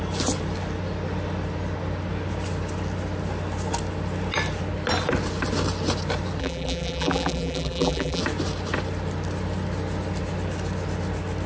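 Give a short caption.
Food-prep handling sounds at a wooden kitchen counter: scattered knocks, clicks and rubbing.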